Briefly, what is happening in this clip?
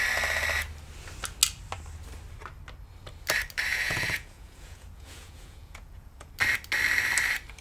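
Lenovo Yoga 460's bottom cover being unscrewed and pried off.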